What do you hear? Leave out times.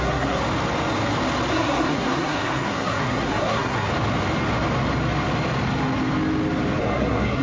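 KiHa 47 diesel railcar running past at low speed.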